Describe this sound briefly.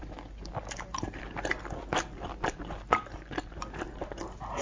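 Close-miked chewing of braised pork belly and rice, with many quick, sharp, wet mouth clicks coming irregularly throughout.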